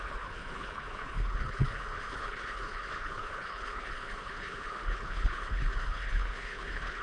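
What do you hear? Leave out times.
Whitewater rapid rushing steadily.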